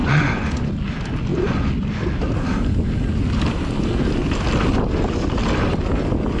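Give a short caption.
Wind buffeting the microphone of a mountain biker's camera during a fast downhill trail ride: a loud, steady rushing roar.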